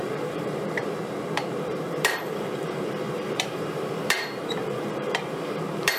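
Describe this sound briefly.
Hammer striking a red-hot khopesh blade on the anvil.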